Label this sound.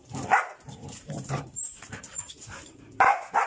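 dog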